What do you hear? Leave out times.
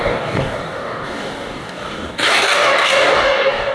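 Skateboard wheels rolling on a smooth concrete floor.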